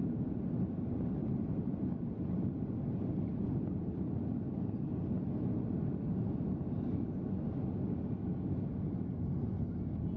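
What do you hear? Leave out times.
Steady low rumble inside the cabin of an Airbus A330-300 rolling along the runway just after landing, with its spoilers raised: engine noise and the rumble of the wheels on the ground.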